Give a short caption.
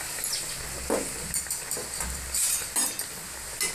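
Besan-battered bread slice deep-frying in hot oil in a kadai: a steady sizzle, with a scattering of sharp pops and clicks.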